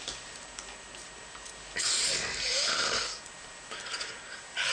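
A man's breathy vocal sounds, not words: a long hissing breath about two seconds in that turns voiced near its end, and a shorter one near the end.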